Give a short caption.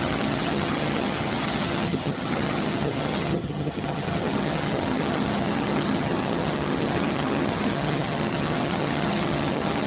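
Hurricane-force wind blowing through trees, a loud steady rush that buffets the microphone, with a few brief lulls.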